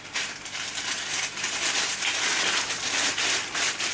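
Clear plastic packaging bag crinkling as it is handled and unwrapped, with a few sharper crackles a little over two seconds in.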